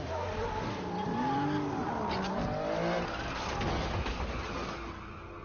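Car engines revving hard in quick rising and falling swoops, with tyres skidding and squealing, as mixed for a film car chase. The sound eases off somewhat near the end.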